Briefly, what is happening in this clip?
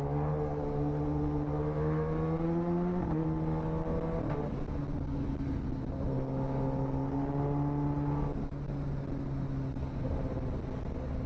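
Sport motorcycle engine running under way in traffic.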